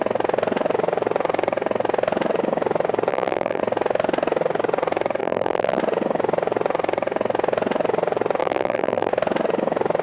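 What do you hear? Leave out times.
Helicopter in flight: steady rotor and turbine noise with an even, fast pulsing of the blades.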